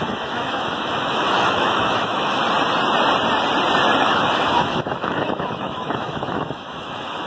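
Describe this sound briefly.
Steady rushing noise of a river in flood, mixed with falling rain.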